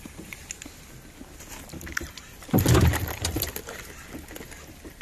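A sudden dull thump on a small boat about two and a half seconds in, followed by a second of clattering and knocking, after a single sharp click just before.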